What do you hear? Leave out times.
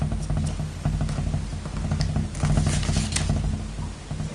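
Elephant hide paper rustling as a long strip is folded by hand and its creases pressed flat, in short, irregular crinkles and scrapes.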